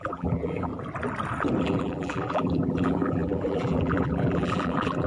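Shallow seawater sloshing and splashing around legs and feet wading through it.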